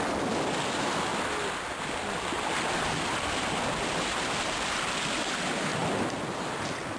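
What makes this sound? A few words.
wind and waves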